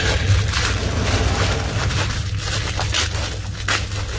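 Bubble wrap crinkling and rustling as it is unwrapped by hand, with two sharp snaps about three and four seconds in.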